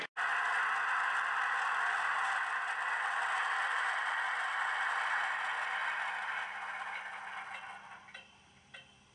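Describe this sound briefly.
OO gauge model train running along the track: a loud, steady whirr and rattle of motor and wheels on rail.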